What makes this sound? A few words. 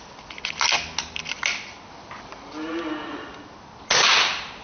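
air rifle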